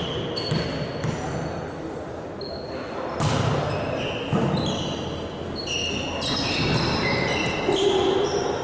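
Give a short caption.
Volleyball play in a sports hall: many short, high sneaker squeaks on the court floor and several sharp hits of the ball.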